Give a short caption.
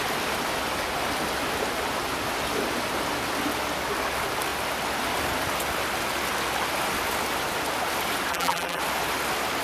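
Water rushing steadily through the concrete basins of a vertical-slot fish ladder, a constant even noise.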